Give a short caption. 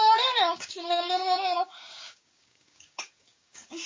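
A child's voice singing three long held notes.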